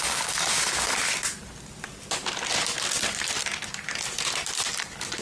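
Tissue paper wrapping crinkling as it is handled and unfolded from around a keyboard. There is an even rustle for about a second and a half, then after a short pause a run of sharper, uneven crinkles.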